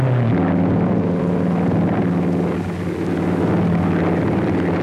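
Piston-engine propeller aircraft in flight, its engine running with a steady low drone that wavers slightly in pitch.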